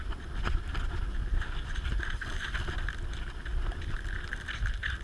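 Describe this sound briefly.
Boots walking on thin new lake ice, with scattered sharp knocks over a steady low rumble of wind on the microphone.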